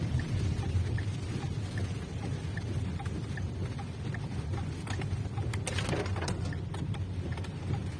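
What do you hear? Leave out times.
Steady low rumble of a car driving, heard inside the cabin.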